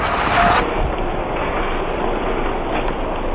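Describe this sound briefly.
Traxxas TRX-4 scale RC crawler, with a Hobbywing Quicrun Fusion motor, driving over dirt. Brief electric motor whines sound over gritty tyre noise and wind.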